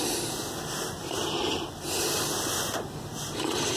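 A man breathing heavily close to the microphone, with a noisy breath in or out about every second.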